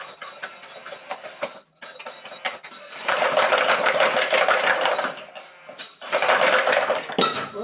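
Electric drill driving a wooden slinky escalator in uneven bursts, its motor and the wooden mechanism making a rapid mechanical rattle, with the metal slinky clinking on the steps. It runs quieter at first, then louder for two stretches in the second half with a short lull between, as the drill is hard to hold at low speed.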